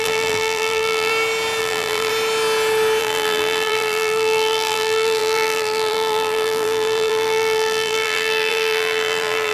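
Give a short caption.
Router in a router table running at a steady high-pitched whine while a roundover bit cuts a rounded edge on a curved walnut frame fed past it by hand.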